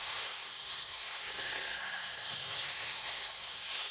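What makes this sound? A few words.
mitre saw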